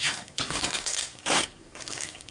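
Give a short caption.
Thick snow fizz slime being squeezed and kneaded by hand, giving off irregular bursts of crunchy, sizzly crackling.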